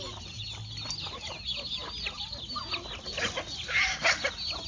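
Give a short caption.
A flock of young chickens cheeping and clucking without a break as they feed, with a few sharper knocks here and there.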